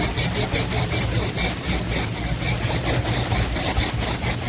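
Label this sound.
colored pencil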